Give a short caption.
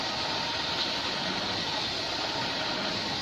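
Engine running steadily in the yard.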